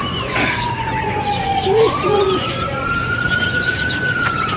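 Emergency-vehicle siren wailing: a single tone sliding slowly down, jumping back up about two seconds in, then rising and falling again. Two brief voice-like sounds come about two seconds in.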